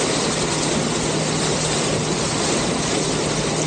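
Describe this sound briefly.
Passenger boat under way, its engine droning steadily with a low hum, over a continuous rush of water at the bow and wind.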